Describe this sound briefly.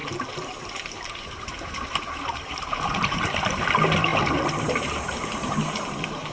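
Scuba regulator breathing heard underwater.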